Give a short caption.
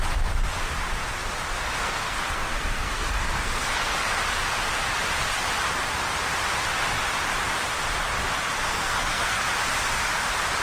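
Riverside Geyser erupting: a steady, loud rushing hiss of the water jet and steam pouring into the river.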